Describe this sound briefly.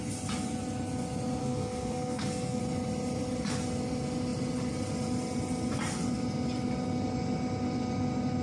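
Wire mesh production line machinery running.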